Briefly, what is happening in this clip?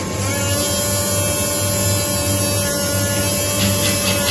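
Small electric motor and Meccano gear train of a round-the-pole helicopter model, whirring and humming steadily.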